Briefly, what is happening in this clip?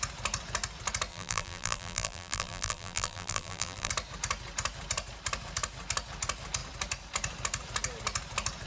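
A chopper's air-cooled V-twin motorcycle engine idling steadily, its firing pulses coming at an even, regular beat.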